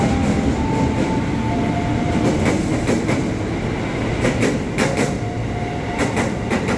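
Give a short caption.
Commuter electric trains running through the station.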